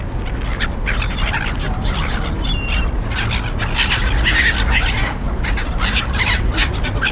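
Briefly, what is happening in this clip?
A flock of gulls calling over water, many harsh overlapping cries at once.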